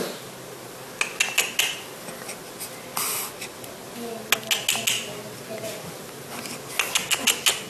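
Three quick runs of sharp clicks, four to six in each, coming a little over a second in, about halfway through and near the end, made to catch a baby's attention.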